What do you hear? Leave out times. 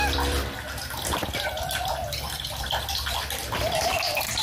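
Kittens meowing.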